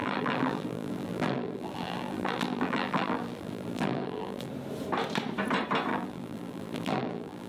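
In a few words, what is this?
drop table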